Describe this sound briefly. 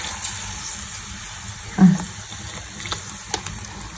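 Water being poured over a container of broken pieces, which hiss and crackle as they soak.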